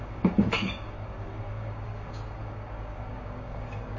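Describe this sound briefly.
Kitchen clatter: scattered sharp clinks and knocks of pots and utensils, some in quick pairs, over a steady low hum.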